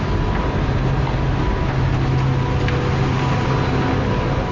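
Bangkok metro train standing at a station platform with its doors open, its machinery humming, with a low steady drone from about a second in until near the end.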